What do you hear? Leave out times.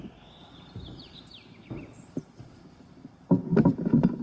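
Footsteps and irregular knocks and clicks as someone walks indoors.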